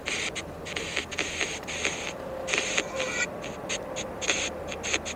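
Spirit-box style app on a phone sweeping through choppy bursts of static hiss that cut in and out several times a second, listened to for words from spirits.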